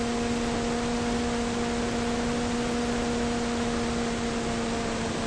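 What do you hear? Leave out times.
Steady hum of a SonicModel Mako FPV plane's electric motor and propeller at cruise throttle, one even pitch with overtones under a constant hiss.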